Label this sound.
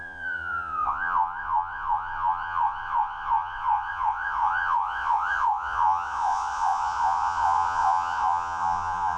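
siren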